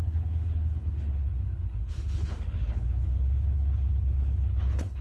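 A pickup truck's engine running steadily at low speed while driving, heard from inside the cab. There is a brief hiss about two seconds in and a sharp click near the end.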